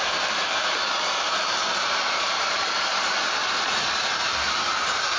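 Model Class 55 Deltic locomotive's onboard LokSound sound decoder playing a steady Napier Deltic diesel engine sound through its small speaker while running on analogue DC, mixed with the running noise of the train on the track.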